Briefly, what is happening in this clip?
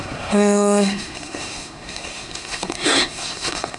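Cardboard cologne box and paper inserts being handled: scattered rustles, taps and clicks.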